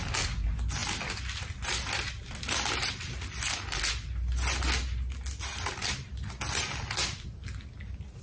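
Thin Bible pages being turned one after another: a string of short papery rustles and flips, several a second.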